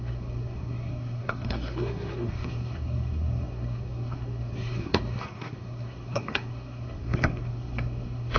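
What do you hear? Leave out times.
Close-up sounds of a yogurt bowl being assembled: scattered light clicks and taps of toppings and a wooden spoon against a glass dessert bowl.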